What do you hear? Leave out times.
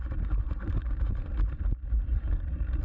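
Mountain bike descending rough dirt singletrack: heavy wind rumble on the camera microphone with constant rattling and knocks from the bike over the bumpy trail.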